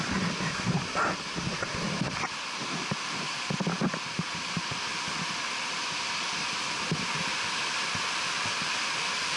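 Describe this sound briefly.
Rapids of a glacier-fed river rushing over boulders: a steady, loud hiss that swells slightly and holds.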